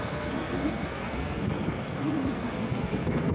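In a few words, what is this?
engine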